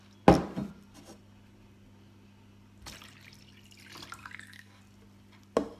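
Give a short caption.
Water dripping into a plastic mixing bowl just after a pour, with a few sharp knocks and clicks as the bowl and jug are handled.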